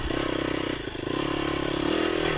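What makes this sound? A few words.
dirt bike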